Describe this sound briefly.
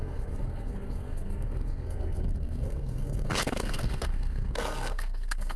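Heavy rumble of a car's road and engine noise picked up by a dash cam.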